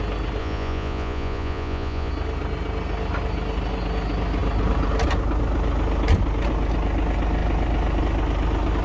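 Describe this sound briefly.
Scania P93 ML truck's 9-litre straight-six diesel idling steadily.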